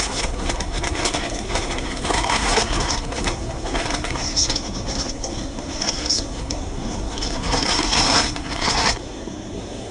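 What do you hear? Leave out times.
Portable gas stove hissing under a pot of boiling water, with scattered clicks and knocks.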